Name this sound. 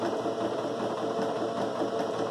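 sewing machine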